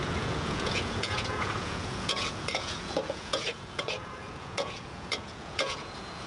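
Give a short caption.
Food stir-frying in a hot pan: a steady sizzle broken by frequent sharp clicks and scrapes of a metal spatula against the pan.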